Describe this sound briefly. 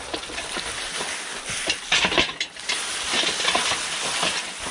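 Dry fallen leaves crunching and rustling under a steel engine hoist's legs and casters and the user's feet as the hoist is pushed across a leaf-covered yard, with a few sharp knocks along the way.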